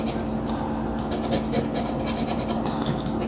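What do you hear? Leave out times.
A coin scratching the coating off a scratch-off lottery ticket.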